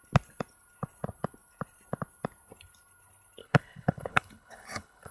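A stylus tapping and clicking on a tablet while writing by hand: irregular light clicks, with a quick run of them about four seconds in.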